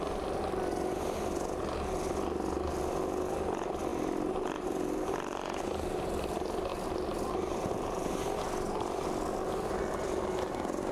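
Handheld percussion massage gun running against a person's back, its motor buzzing steadily with a fast pulsing hammer beat.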